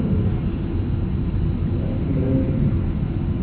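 Steady low rumble of room noise in a conference hall, with no sudden sounds.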